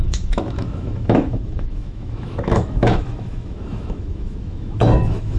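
A handful of irregular knocks and clunks as a locking C-clamp and 2x4 framing are handled on a wooden workbench while a corner of the frame is clamped.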